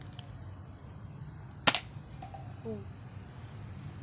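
A toy Glock 18 pellet gun fires a single shot about two seconds in: one sharp, short crack.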